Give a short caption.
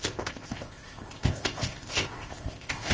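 Puppy chewing and crunching a chicken wing held out in tongs.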